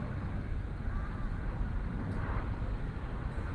慈濟醫院, Hualien City - Outside the hospital
Outside the hospital, Birds sound, Traffic Sound, Environmental sounds
Please turn up the volume
Binaural recordings, Zoom H4n+ Soundman OKM II
Hualian City, 慈濟醫院, 24 February 2014